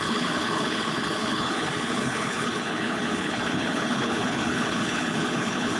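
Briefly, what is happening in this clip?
Gas brazing torch flame hissing steadily while it heats a copper refrigerant pipe joint on a new fridge compressor.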